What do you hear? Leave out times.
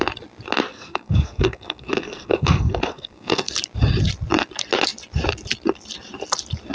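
Mouth sounds made right against a clip-on microphone: irregular wet clicks, smacks and crunchy chewing-like crackles from the lips and tongue, coming in quick clusters.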